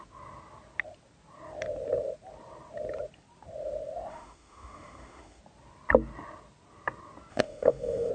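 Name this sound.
breathing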